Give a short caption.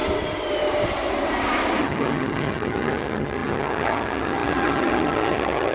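Airliner engines passing low on landing approach.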